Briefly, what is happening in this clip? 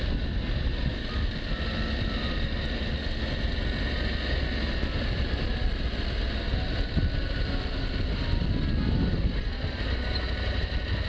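Adventure motorcycle ridden at low, steady speed: the engine running evenly under a constant low rumble of wind and road noise.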